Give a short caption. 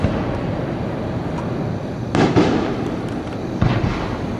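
Consumer 1.3G aerial fireworks bursting overhead.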